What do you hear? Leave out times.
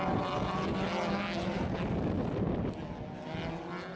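Rallycross car engines at full race revs, the pitch climbing as the cars accelerate.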